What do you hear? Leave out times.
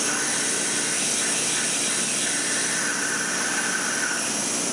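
MultiCam 3000-series CNC router running.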